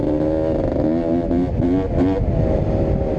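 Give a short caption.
1989 Honda TRX250R's two-stroke single-cylinder engine running under way, its pitch climbing and dropping again and again as the throttle is opened and closed and the gears are worked.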